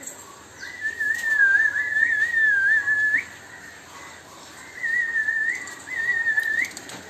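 Person whistling a wavering, single-note tune in three phrases: a long one, then two shorter ones, each ending in a quick upward flick.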